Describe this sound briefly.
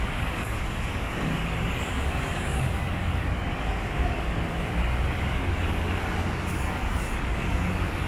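Bus engines running, a steady low rumble mixed with traffic noise.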